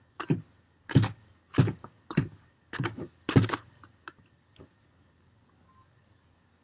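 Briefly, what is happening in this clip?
A hand tool knocking and scraping inside a plastic bucket as tile mortar is worked by hand.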